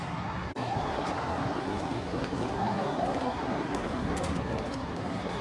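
Steady road traffic noise: a constant wash of passing cars.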